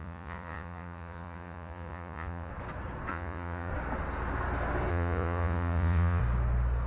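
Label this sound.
vehicle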